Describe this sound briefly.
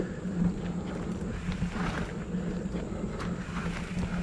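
Mountain bike ridden along a dirt forest trail: knobby tyres rolling over dirt and leaves.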